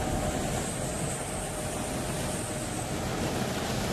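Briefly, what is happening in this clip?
Grain bag extractor running steadily under power, its augers drawing grain out of the bag and pouring it into a semi's hopper trailer.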